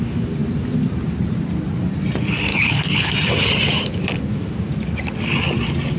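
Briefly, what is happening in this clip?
Insects in the surrounding forest.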